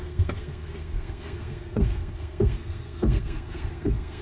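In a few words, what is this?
cushions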